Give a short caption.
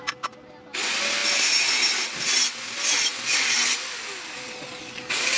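Stick (arc) welding on a steel-rod frame.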